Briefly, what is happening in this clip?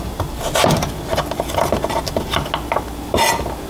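Chef's knife cutting a carrot into sticks on a wooden cutting board.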